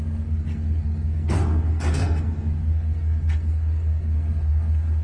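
A steel RV stabilizer tripod is thrown into a metal dumpster, clanking loudly twice, about one and one and a half seconds in. Under it runs a steady low hum.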